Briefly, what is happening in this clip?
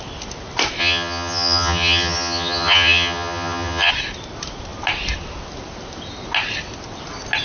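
Kitchen knife cutting avocado on a wooden cutting board.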